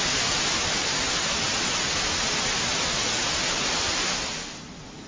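Steady static-like hiss, strongest in the treble, fading out over about half a second near the end.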